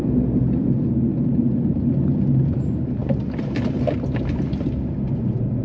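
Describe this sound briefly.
Steady road and engine noise inside a moving car's cabin.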